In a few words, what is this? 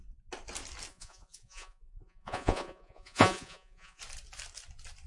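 card pack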